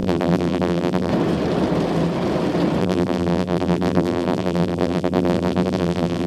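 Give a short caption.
Rain beating steadily on a car, an even, unbroken wash of drops on the body.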